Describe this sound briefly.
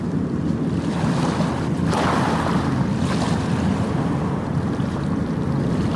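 Ocean surf on a beach.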